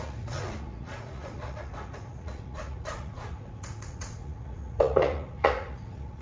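A spoon scraping and pressing almond flour and powdered sugar through a sieve in quick repeated strokes. Then come a few knocks, two of them louder, and a last tap near the end that leaves a brief ringing.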